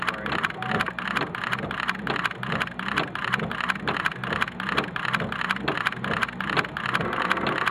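Heavy thunderstorm rain falling steadily, with many close drop strikes, over a steady low hum.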